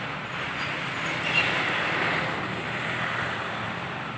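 A road vehicle passing by, its noise building to a peak about a second in and then fading away.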